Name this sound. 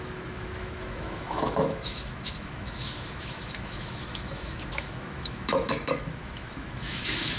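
water tap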